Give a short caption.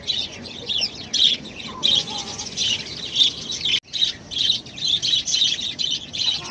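Many small birds chirping and twittering continuously, a dense overlapping chatter of short high calls.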